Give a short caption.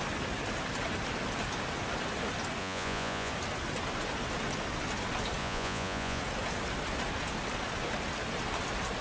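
Gentle rain falling steadily, an even hiss of drops.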